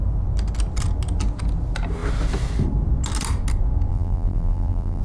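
Wooden dresser drawer with metal ring pulls being handled: a run of light clicks and clinks, a brief sliding rustle, then a sharper clatter about three and a half seconds in, over a steady low hum.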